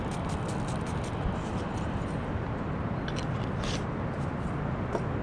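Wooden stick stirring a dry flour-and-spice mix in a bowl: a quick run of small scratchy clicks that stops about two seconds in, then a few lone clicks over a steady low hiss.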